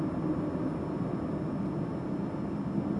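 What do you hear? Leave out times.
Steady car engine and tyre road noise heard from inside the cabin through a dash cam while driving.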